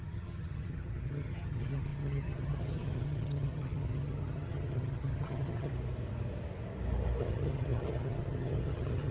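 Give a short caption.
Outdoor village street ambience.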